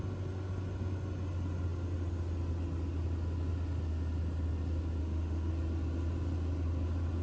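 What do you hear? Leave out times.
CAT D6R XL bulldozer's diesel engine running steadily with a heavy low drone.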